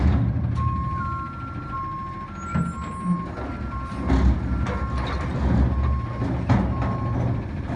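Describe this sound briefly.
2010 Autocar garbage truck with a McNeilus front-loader body running its engine to work the hydraulic arms as it lifts a commercial dumpster over the cab and empties it, with several loud bangs of the dumpster and its lids.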